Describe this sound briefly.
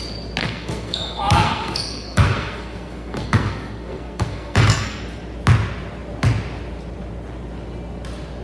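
Basketballs bouncing on a hardwood gym floor in irregular dribbles, shots and catches, the hits echoing in the hall, with short high squeaks from sneakers on the court in between.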